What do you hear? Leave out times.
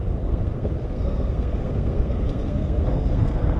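Wind rushing over the microphone of a camera on a moving bicycle: a steady low rumble with a few faint clicks.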